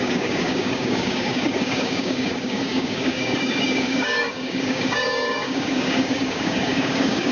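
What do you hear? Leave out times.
NSW 47 class diesel-electric locomotive 4703 passing at speed with a train of heritage passenger carriages.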